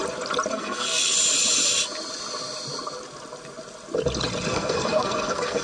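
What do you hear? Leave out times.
Scuba diver's breathing through a regulator, heard underwater.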